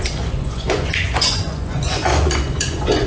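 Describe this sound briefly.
Chopsticks clicking and scraping against a ceramic bowl while scooping up noodles, in many short, irregular clicks with a light ring.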